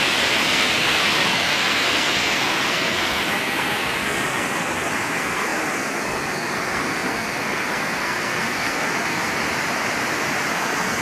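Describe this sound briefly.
A river rushing steadily, a dense, even noise of flowing water.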